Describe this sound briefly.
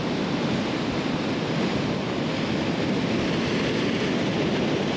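Sea waves breaking and washing over a rocky shore: a steady wash of surf that swells and eases only slightly.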